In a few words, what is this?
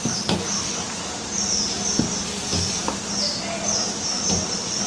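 chirping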